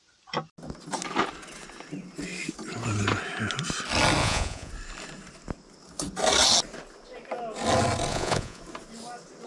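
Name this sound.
songbird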